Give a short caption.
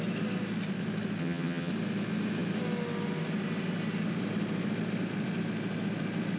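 TYM T474 compact tractor's diesel engine running steadily under load while the front loader works crush run gravel.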